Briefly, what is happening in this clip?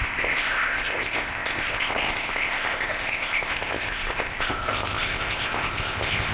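Breadcrumb-coated chicken leg pieces deep-frying in hot oil: a faint, steady sizzle with fine crackling. A few light clicks come from a slotted spoon touching the pan as the pieces are turned.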